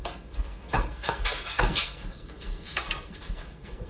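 A kitchen utensil clinking and scraping against a frying pan and bowl as broccoli is served out: a string of irregular light clicks and short scrapes.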